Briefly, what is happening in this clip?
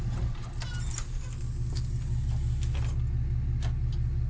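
An engine running steadily at a constant speed, with a handful of sharp clicks and knocks as the fuel hose and nozzle are handled.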